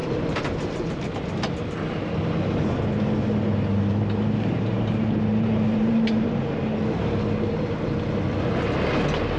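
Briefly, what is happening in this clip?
Cab sound of a 2016 Kenworth T680 semi truck, its PACCAR MX13 diesel engine running steadily under road and tyre noise as it creeps through slow traffic.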